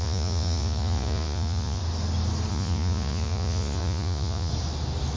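Outdoor ambience: a steady low hum under a faint, even, high-pitched chirring of insects.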